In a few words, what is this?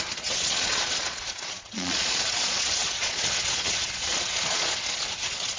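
plastic bag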